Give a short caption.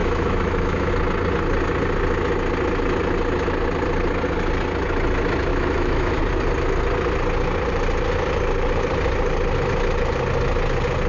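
Zetor 150 HD Forterra tractor's four-cylinder diesel engine idling steadily.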